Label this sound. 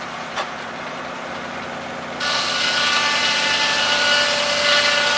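sawmill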